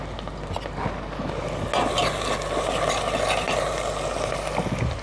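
Onions frying softly in oil in a pot while being stirred, with a sharp tap about two seconds in and another a couple of seconds later.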